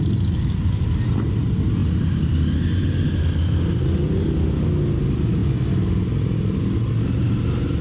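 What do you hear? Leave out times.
Motorcycle and scooter engines running at low speed in a group ride, including the rider's own Honda ADV 150, with a few rises and falls in pitch as the bikes pull away and slow.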